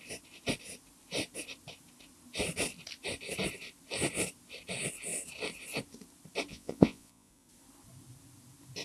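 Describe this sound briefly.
Pentel PG5 0.5 mm mechanical pencil with an mpingo wood barrel writing on lined paper: the lead scratches in quick, irregular runs of short strokes.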